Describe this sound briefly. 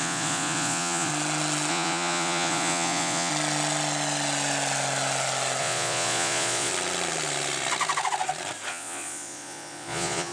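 John Deere 4440 tractor's turbocharged six-cylinder diesel under full load pulling a weight-transfer sled.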